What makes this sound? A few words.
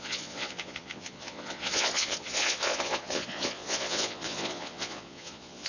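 plastic packaging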